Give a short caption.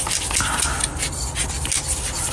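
Air reservoir being screwed by hand back onto an Edgun Leshiy Classic air rifle: irregular light clicks and rubbing of hands and metal parts as it is turned.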